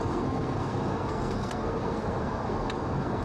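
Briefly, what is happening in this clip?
Steady car road and engine noise heard from inside the cabin while driving, with a steady low hum.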